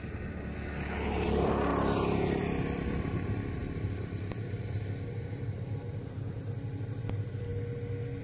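A motor vehicle passing by on a nearby road, growing louder to a peak about one and a half seconds in, then slowly fading away over a steady low background hum.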